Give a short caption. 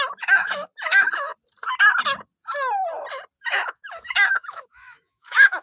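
Grey francolins calling.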